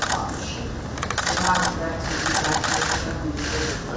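Camera shutters firing in rapid bursts, about four bursts of fast clicks each lasting around half a second, over a faint voice in the room.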